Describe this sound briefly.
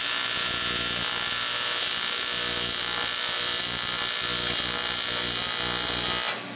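AC TIG welding arc on 7075 aluminum plate, a butt weld run without filler rod.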